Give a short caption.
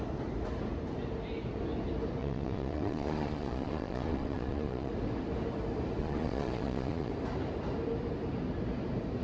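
R32 subway train pulling into an underground station, its steel wheels rumbling and clattering along the rails in a steady loud din as it runs along the platform.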